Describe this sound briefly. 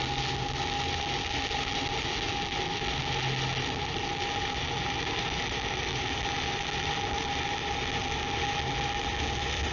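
Steady crackling sizzle of a 7018 stick-welding arc laying a fillet fill pass at about 90 amps, with a faint steady high whine beneath it.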